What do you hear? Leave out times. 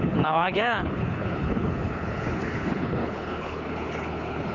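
Wind rushing over the microphone while moving, with a steady low hum of a vehicle engine underneath.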